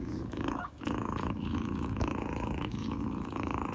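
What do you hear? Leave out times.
Kitten purring steadily and quietly close to the microphone, the purr broken by a brief pause now and then, with a few soft clicks over it.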